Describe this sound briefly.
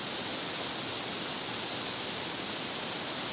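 Fast mountain stream rushing over boulders in whitewater rapids.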